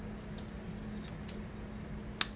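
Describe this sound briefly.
Light metallic clicks and ticks of a steel feeler gauge being slid and handled against the cam lobes and valve buckets of a Honda CRF250R cylinder head while the valve clearances are measured.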